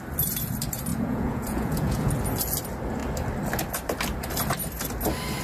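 Small metallic clicks and jingles from a test light probe and wiring being handled at a car door's power mirror switch connector, with a cluster of them about three and a half seconds in, over a low steady rumble.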